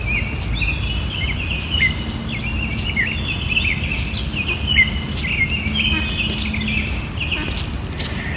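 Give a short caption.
Dense night-time chorus of short, high chirping calls from animals outdoors, going on without a break over a low steady hum.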